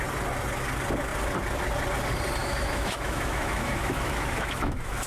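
Steady hum of a car's engine heard from inside the cabin.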